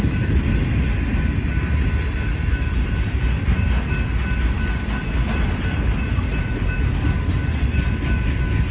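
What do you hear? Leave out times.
Freight train cars rolling past close by: a loud, steady rumble of steel wheels on rail, with a faint steady ringing from the wheels and rails above it.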